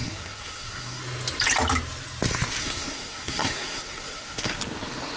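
A spoon stirring a pan of beef stew: the broth and vegetable chunks slosh, and the spoon knocks and scrapes against the pan several times, loudest about one and a half seconds in.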